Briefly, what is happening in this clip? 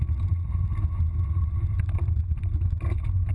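Steady low rumble of wind and vibration on a moving action camera's microphone, with scattered clicks and rattles.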